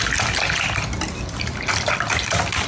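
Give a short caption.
Wire whisk beating a thick batter of eggs, milk and grated cheese in a glass bowl: wet slapping and sloshing with irregular quick clicks of the wires against the glass.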